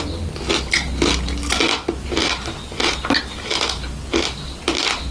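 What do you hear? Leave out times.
Close-miked chewing and biting of a mouthful of seafood fried rice and prawn eaten by hand.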